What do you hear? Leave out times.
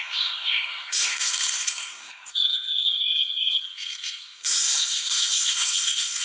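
Birds chirping over and over, mostly the same short call that falls in pitch, with a few sharp rising whistles that are the loudest moments. Several brief noisy rushes come and go between the calls.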